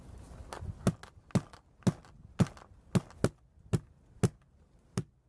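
A scoped bolt-action rifle being knocked down hard again and again: about a dozen sharp thunks, roughly two a second, starting almost a second in. This is an impact test to see whether the scope holds its zero when bumped.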